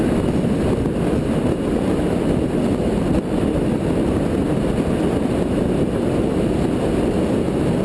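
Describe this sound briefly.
Loud, steady wind rumble buffeting a helmet-mounted GoPro Hero 2 while riding a road bike at speed.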